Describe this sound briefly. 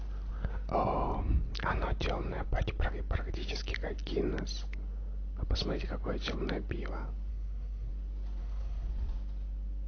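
Soft whispering close to the microphone, in several short bursts with quiet pauses between them.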